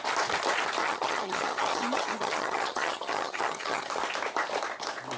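A small audience applauding, many pairs of hands clapping together; the applause dies away near the end.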